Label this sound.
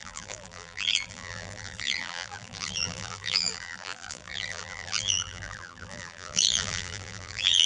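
parrot flock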